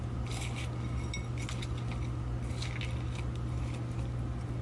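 Metal fork clinking and scraping against a glass salad bowl as the dressed salad is tossed, in scattered light clicks, over a steady low hum.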